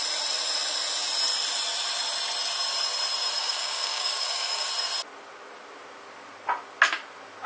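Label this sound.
running water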